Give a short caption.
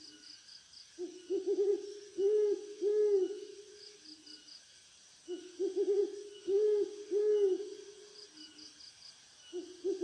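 Owl hooting.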